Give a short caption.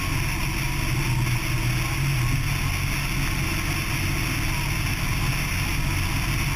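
Motorcycle running at steady highway cruising speed, its engine under a loud, even rush of wind that holds without change.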